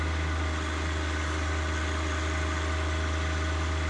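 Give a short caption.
John Deere 1025R compact tractor's three-cylinder diesel engine running steadily at an even speed, with a strong low hum.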